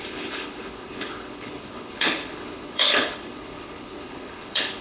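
Metal kitchen tongs knocking against the slow cooker's crock while turning chicken breasts in the sauce: three sharp clacks with a short ring, the middle one loudest, over a faint steady hum.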